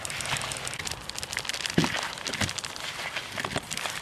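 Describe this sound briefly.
Hands tossing and patting small shemaya fish in corn flour on a tray: an irregular rustling, crinkly patter of small clicks and taps.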